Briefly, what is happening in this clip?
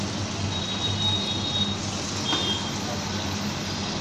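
Batter-coated baby corn fritter sizzling as it deep-fries in hot oil in an aluminium kadai, over a steady low hum.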